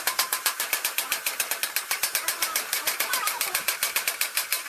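Hammer rapidly tapping along stick-weld beads on steel plate, chipping off the slag: quick, light metallic taps at about eight a second.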